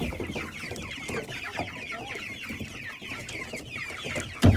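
A flock of young chickens, meat-bird and laying chicks, peeping without a break in many overlapping short, falling chirps. A single loud thump sounds near the end.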